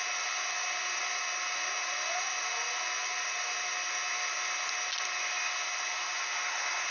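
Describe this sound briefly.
Cordless butane soldering iron hissing steadily while its hot tip shrinks heat-shrink tubing over a soldered sensor wire.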